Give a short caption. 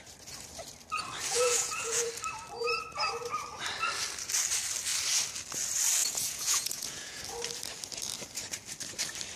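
Beagle pups whining and yipping in strings of short, high calls, over scratchy rustling noise.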